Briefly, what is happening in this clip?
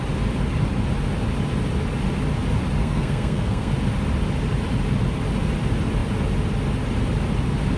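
Harvest machinery running steadily with a deep engine drone.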